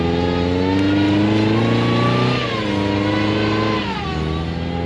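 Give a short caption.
Vehicle engines running under load as a stuck pickup and camper trailer are pulled out of soft sand with a strap.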